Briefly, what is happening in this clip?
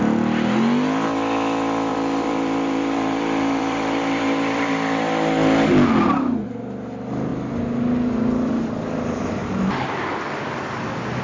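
Modified car engines.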